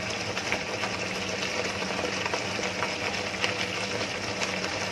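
Thick onion-tomato gravy simmering in a wok: a faint steady bubbling hiss with scattered small pops.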